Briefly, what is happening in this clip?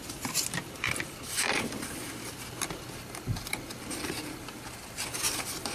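1982 Donruss cardboard baseball cards handled and shuffled: the cards slide and flick against the stack in a few short rustling swipes.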